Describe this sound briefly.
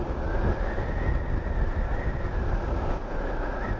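Wind buffeting the microphone and tyre and road noise from a Zero SR/S electric motorcycle at road speed: a loud, steady rush heaviest in the low end, with no engine note.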